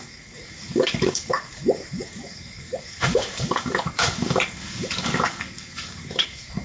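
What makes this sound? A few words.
hoe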